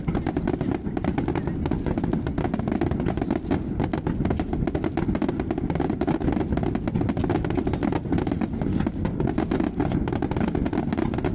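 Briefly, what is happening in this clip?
Aerial fireworks display in a dense, unbroken barrage: rapid overlapping bangs of shells bursting, with crackle between them and no pause.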